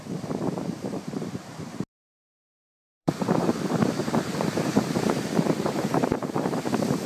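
Wind buffeting the microphone over the wash of breaking surf, cut by a dead silence of about a second a little over one and a half seconds in.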